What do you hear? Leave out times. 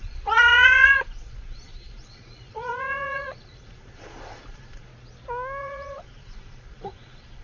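Cat yowling in a fight standoff between an orange-and-white cat and a calico.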